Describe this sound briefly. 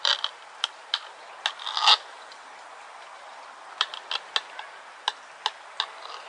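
Kitchen knife slicing a mushroom on a glass cutting board: irregular bunches of sharp clicks and short scrapes as the blade strikes and slides on the glass.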